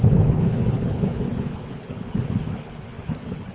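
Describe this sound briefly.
Heavy rain falling steadily.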